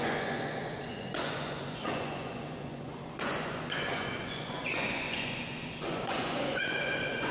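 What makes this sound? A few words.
badminton rackets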